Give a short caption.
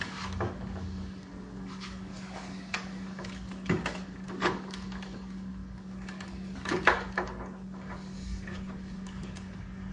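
Scattered clicks and light knocks from handling the table saw's housing and parts during a switch swap.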